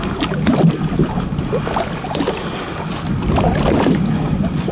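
Water sloshing against the hull of a small boat, with wind on the microphone and scattered light knocks, one sharper knock about a second in.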